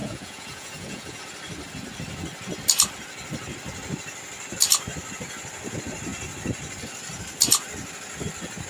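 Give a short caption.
Engine of a small wooden boat running under way across open water, with uneven low rumbling throughout.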